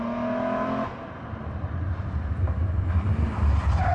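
BMW rally car engine approaching at speed: a steady high engine note that drops away about a second in, then a low rumble growing louder as the car nears.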